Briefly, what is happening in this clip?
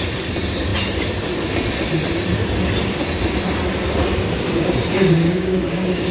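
Loaded tank cars of a freight train rolling past: steel wheels rumbling on the rails, with high-pitched wheel squeals that come and go, and a few clunks from the cars.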